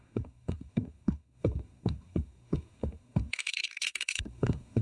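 A series of sharp knocks, about three a second, with about a second of hiss-like noise in the middle, stopping abruptly.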